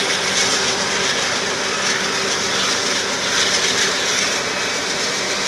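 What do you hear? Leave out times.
Union Pacific coal train's cars rolling across a steel girder railroad bridge: a steady rumble and rattle of wheels on rail, with scattered brief louder clacks.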